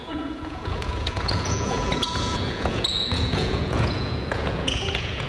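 Futsal ball being kicked and dribbled on a wooden gym floor, giving short thuds, with sneakers squeaking on the boards in brief high chirps several times.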